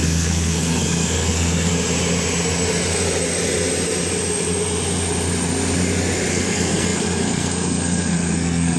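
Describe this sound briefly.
CrossCountry Class 221 Super Voyager diesel-electric multiple unit departing, its underfloor diesel engines droning steadily under power as the cars pull away.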